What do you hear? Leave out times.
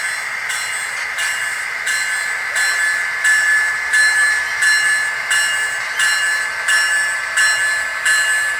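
Model freight train rolling steadily along a layout's track.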